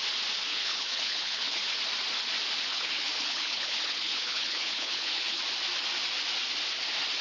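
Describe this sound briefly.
Small waterfall pouring between boulders and splashing onto rock: a steady, unbroken hiss of falling water.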